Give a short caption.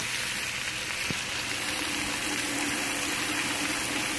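Butternut squash cubes, Malabar spinach stalks and shrimp sizzling as they fry in oil in an aluminium wok, a steady hiss.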